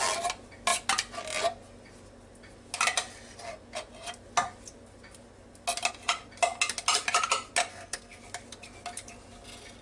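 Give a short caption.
Metal spoon scraping and knocking inside a tin can and against the Ninja Foodi's inner pot as thick condensed cream of mushroom soup is spooned out: irregular clusters of clicks and scrapes, some with a short metallic ring.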